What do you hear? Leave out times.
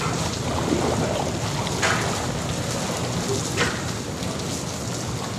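Pool water splashing and sloshing as a person wades through it.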